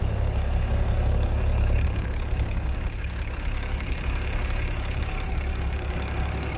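Big Bud tractor's diesel engine idling steadily, heard close with the hood raised. The engine is running hot, and a coolant leak is suspected.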